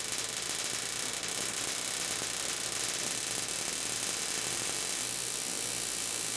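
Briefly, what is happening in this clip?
Sparks jumping the narrow gap between a Wimshurst machine's discharge balls.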